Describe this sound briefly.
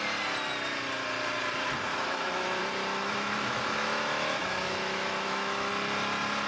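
Audi R18 Le Mans prototype's V6 turbodiesel heard from inside the cockpit, accelerating in stepped rises in pitch through quick upshifts.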